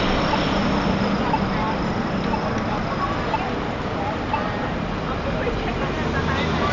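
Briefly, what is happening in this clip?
Busy city intersection ambience: steady traffic with engines running and vehicles passing, under the chatter of pedestrians' voices.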